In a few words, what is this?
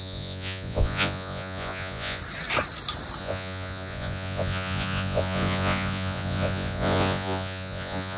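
insects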